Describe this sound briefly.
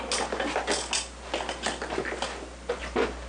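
Clothes being handled at a closet: wooden hangers clicking and knocking, with fabric rustling in between.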